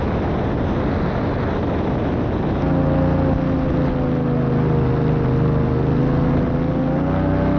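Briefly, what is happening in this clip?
Steady wind rush.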